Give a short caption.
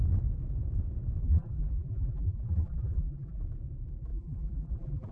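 Car driving on a gravel road: a steady low rumble of tyres on gravel, with a few scattered sharp ticks.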